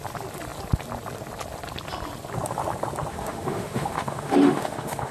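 Pot of green-jackfruit curry boiling in water, a steady bubbling with many small pops. A single dull knock comes about a second in, and a short, louder voice-like sound near the end.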